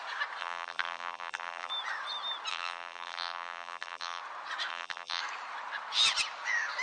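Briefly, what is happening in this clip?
A flock of gulls calling over and over with short, harsh cries that overlap, over a steady rushing noise.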